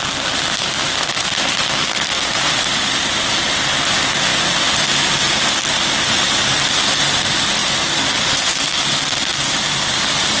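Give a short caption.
Eggplant pieces sizzling and crackling in vegetable oil in a frying pan.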